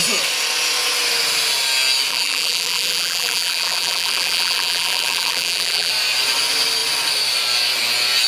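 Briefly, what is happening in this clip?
DeWalt angle grinder cutting into a rusty steel truck frame, running without a break, its motor pitch wavering as the disc bites and eases off.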